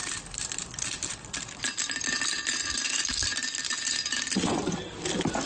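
A freshly cast brass nugget dropped from tongs onto a concrete paver stone, clicking and rattling as it bounces and settles, with a bright ringing metallic tone typical of brass. Near the end it gives way to softer rustling and handling.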